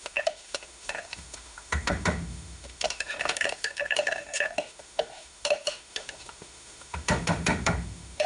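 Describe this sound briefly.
Ground walnuts being scraped and knocked out of a plastic food-chopper bowl into a wok: many quick scraping clicks, with a few clusters of heavier knocks. Under them is a light sizzle of walnuts frying in oil.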